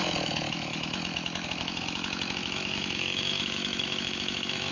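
Chainsaw running steadily with a fast, even pulsing, cutting in suddenly right as the sound begins.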